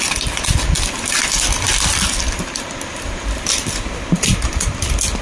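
Rustling of a plastic packet and light clicking and jingling of a gold-finish necklace with pearl beads as it is unpacked and laid out by hand.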